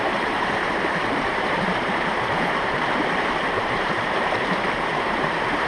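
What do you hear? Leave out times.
Shallow river water rushing steadily over rocks in a riffle.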